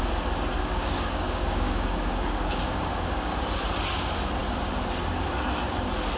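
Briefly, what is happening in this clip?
Class 185 diesel multiple unit's underfloor diesel engines running steadily with a low hum as the two coupled units move slowly past.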